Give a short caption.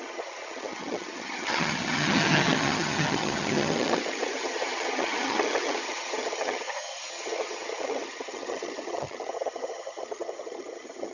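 Shorebreak surf.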